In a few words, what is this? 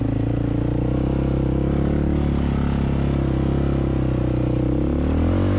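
ATV engine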